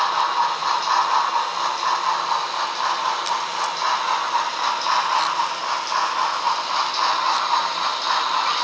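Broadway Limited HO scale 4-6-2 Heavy Pacific model steam locomotive on a slow drive-by: its onboard DCC sound decoder plays steam running sounds through a small speaker, mixed with the rattle of the model running on the track and a few light clicks.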